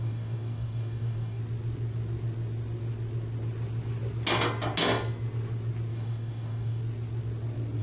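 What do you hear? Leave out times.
Steady low electrical hum.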